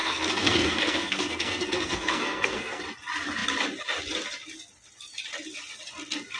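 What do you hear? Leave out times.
Short plastic-bristled hand broom sweeping a damp concrete floor in quick repeated scratchy strokes.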